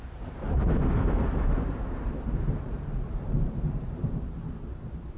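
A thunderclap about half a second in, rolling on into rumbles that fade over the next few seconds, over a steady low background.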